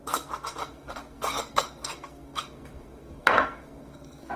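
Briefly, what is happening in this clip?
Small glass jars clinking and knocking against each other and the counter as they are handled and capped. It is an irregular string of sharp clinks.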